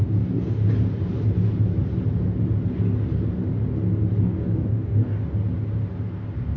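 Low, steady rumbling drone with a hum and a layer of hiss over it: the engine-room ambience of a science-fiction space-station interior.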